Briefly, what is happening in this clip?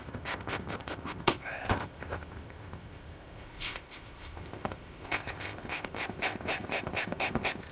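Hand socket ratchet clicking in several quick runs, with short pauses between, as 9/16-inch door hinge bolts on a Chevy pickup are backed out.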